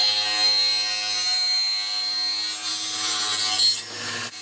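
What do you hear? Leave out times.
Table saw running with a steady motor whine while ripping a pallet-wood board lengthwise.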